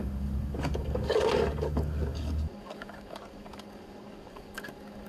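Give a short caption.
Plastic wiring-harness connectors and wires being handled.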